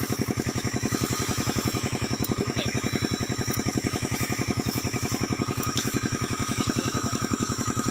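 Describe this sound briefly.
A small engine running steadily with an even, rapid throb that does not change.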